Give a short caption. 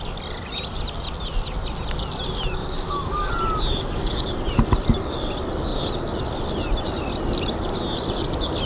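Many small birds chirping rapidly and continuously over open grassland.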